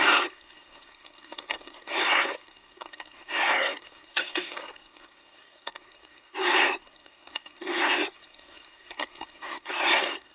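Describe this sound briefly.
Round chainsaw file rasping across the cutters of a 3/8-inch full-compression ripping chain held in a file guide, two strokes per cutter.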